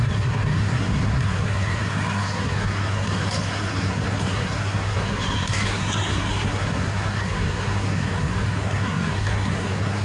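A steady low hum, with a few sharp hits of badminton rackets on a shuttlecock and brief squeaks of shoes on the court floor.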